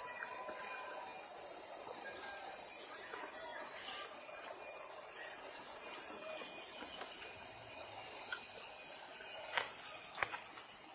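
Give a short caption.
High-pitched insect chorus buzzing continuously, swelling and easing a few times.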